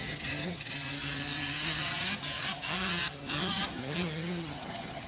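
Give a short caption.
Husqvarna TC 50 two-stroke 50cc motocross bike engine, its revs rising high and dropping again over and over as the rider opens and closes the throttle around the track.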